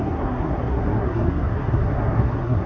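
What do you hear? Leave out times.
Boeing 737-800 jet airliner passing overhead on approach, its engines giving a steady rushing noise.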